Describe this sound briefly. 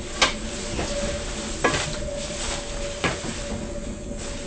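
Cabin sound of a Stadler FLIRT electric multiple unit: a low rumble under a steady electrical hum, with scattered sharp clicks and knocks from the carriage.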